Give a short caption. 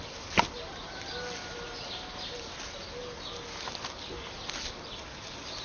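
Outdoor rural ambience with birds calling faintly on and off.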